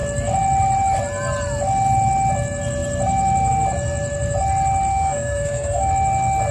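Railway level-crossing warning alarm sounding a steady two-tone high-low signal, switching pitch about every two-thirds of a second, over a low rumble.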